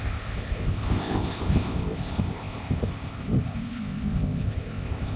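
Kobelco SK200 hydraulic excavator working, digging mud: a steady diesel engine drone with a hydraulic whine that drops out and comes back as the load changes. There is a brief rush of noise about a second in and several knocks from the bucket.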